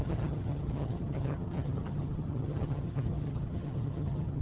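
Heavy wind buffeting on the microphone of a camera travelling with a Subaru Impreza WRX STI on the move, over a steady low drone from the car's engine and tyres at a gentle cruise.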